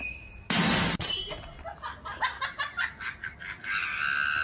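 High-pitched laughter in short, rapid bursts, with a brief loud burst of noise about a second in.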